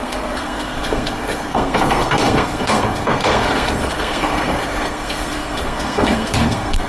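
Sporadic light clicks and knocks of a baking tray and oven being handled as the tray of seared lamb chops goes into the oven: three clicks about half a second apart around the middle, then a louder pair near the end.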